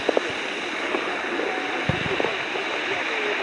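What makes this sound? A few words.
hiss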